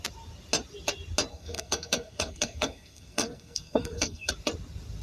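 Panch phoron spice seeds popping and spitting in hot oil in a kadai during tempering: faint, sharp pops at an irregular pace of several a second.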